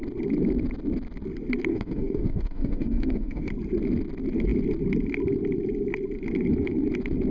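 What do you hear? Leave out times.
Muffled, surging underwater rumble and water movement, picked up by a camera submerged in the sea.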